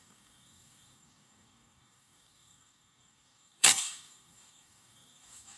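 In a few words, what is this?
air rifle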